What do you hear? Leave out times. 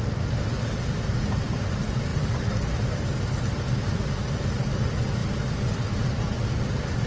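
Steady low rumble of engine and airflow noise inside the cabin of a Boeing 787-9 airliner in flight on its approach.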